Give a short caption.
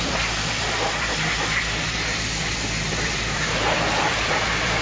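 High-pressure hot-water washer jet spraying against a minibus's side panels and window glass: a steady hiss over a steady low hum.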